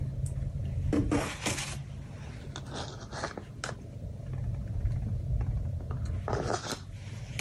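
Oil filter and plastic drain funnel being handled: four short bouts of scraping and rattling, two near the start and two near the end, over a faint low hum.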